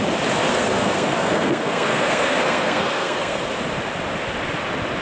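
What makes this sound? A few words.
ocean surf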